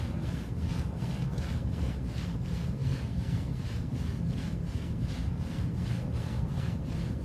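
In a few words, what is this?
hands rubbing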